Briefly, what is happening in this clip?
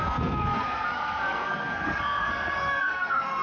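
Several emergency vehicle sirens sound at once, wailing in slow sweeps up and down.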